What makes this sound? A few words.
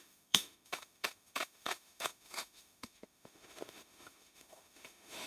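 wood chopping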